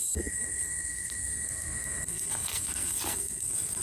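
Steady high-pitched chirring of insects such as crickets, joined for about two seconds by a second, lower steady insect tone. In the second half a stick campfire crackles with sharp snaps.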